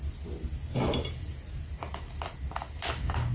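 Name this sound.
glass bowl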